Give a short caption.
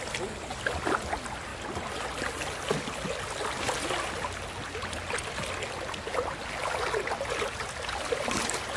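Flowing river water rippling and gurgling around wading legs.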